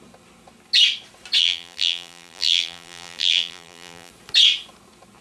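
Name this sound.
bird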